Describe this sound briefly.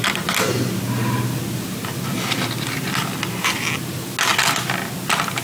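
Small clicks and taps of handmade steel fishing hooks being handled and set down on a tabletop.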